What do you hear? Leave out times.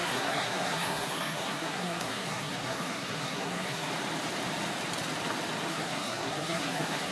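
A fire engine's diesel engine idling steadily in its station bay, with cars passing on the street in front.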